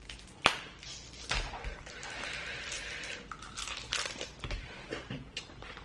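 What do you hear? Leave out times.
Close-up eating sounds: ramen noodles being slurped in from chopsticks, with wet chewing and mouth clicks.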